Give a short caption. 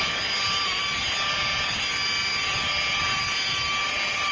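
Corded rotary polisher running steadily with a high whine as its pad buffs the oxidized paint of a truck fender.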